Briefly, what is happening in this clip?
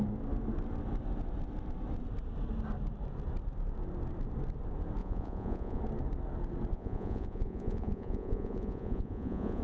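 McLaren 12C's twin-turbo V8 heard from inside the cabin at speed, its pitch climbing and dropping again and again as the car accelerates and lifts off, over a constant heavy rumble of road and wind noise.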